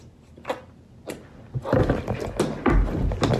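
Two short puffs of breath blown into a long modeling balloon. About two seconds in, a burst of excited yelps and shouts mixed with thuds and rustling as a man jumps about celebrating.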